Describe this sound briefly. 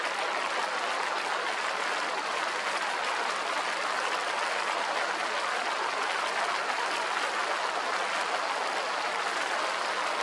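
Steady rushing noise of a motorcycle cruising at highway speed: wind and road noise with no distinct engine note.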